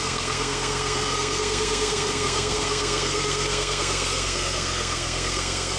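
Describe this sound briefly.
Ford Endeavour SUV's diesel engine running steadily as the vehicle crawls slowly through tall grass on an off-road trail.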